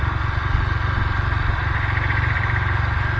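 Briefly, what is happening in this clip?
Renegade 200 motorcycle engine running steadily at an even pace while being ridden, through an aftermarket, non-stock exhaust.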